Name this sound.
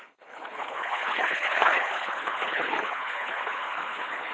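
waves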